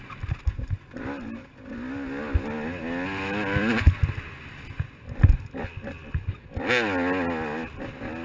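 KTM 200 XC-W two-stroke single-cylinder dirt bike engine revving hard while riding a motocross track, its pitch climbing and falling back several times, with the strongest climb about six and a half seconds in. Scattered low thumps sound under the engine.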